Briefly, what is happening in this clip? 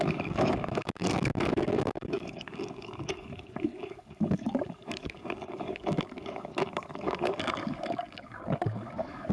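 River water splashing and gurgling right at the microphone, with rough crackling and rubbing handling noise throughout.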